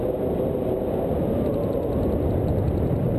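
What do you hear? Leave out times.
Wind buffeting the microphone of a pole-held camera in the airflow of a tandem paraglider flight.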